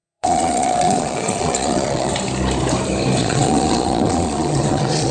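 Suzuki 4 hp outboard motor running steadily at cruising speed, pushing a small aluminium boat along, with water splashing against the hull.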